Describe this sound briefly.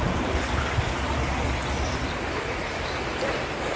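Shallow river water flowing and rippling, a steady rushing hiss.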